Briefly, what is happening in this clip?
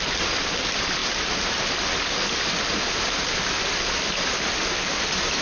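A steady hiss with scattered faint ticks throughout.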